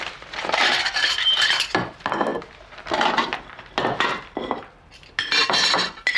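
Cutlery and metal dishes clattering and clinking in a series of short bursts, some with a brief ringing tone.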